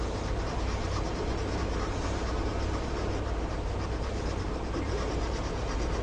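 Tip of a black Sharpie marker scratching on paper in quick repeated strokes as it fills in a drawing, over a steady low hum.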